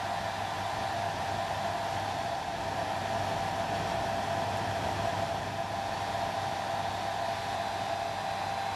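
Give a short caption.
Handheld hair dryer blowing steadily: an even rush of air with a constant whine and a low hum underneath.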